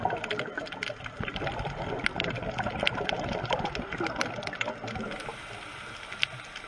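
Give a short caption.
Underwater water noise picked up by a camera: bubbling and rushing that swells and fades.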